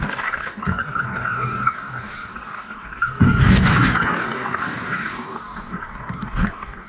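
Scuba diver breathing through a regulator underwater: a loud rush of exhaled bubbles about three and a half seconds in, over a steady underwater hiss, with scattered small clicks.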